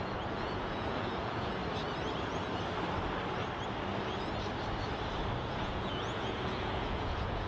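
Container freight train's wagons rolling steadily across a rail bridge, a continuous rumble and clatter of wheels, with birds chirping now and then.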